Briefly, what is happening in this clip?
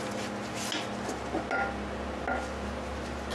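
Metal clinks and taps as a piston with its rings is worked into the cylinder of a Stover CT-2 hit-and-miss engine, the rings catching at the mouth of the bore.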